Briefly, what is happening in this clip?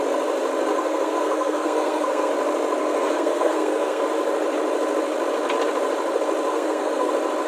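JCB 3DX Eco backhoe loader's diesel engine running steadily under load while the backhoe digs, with a few faint clicks along the way.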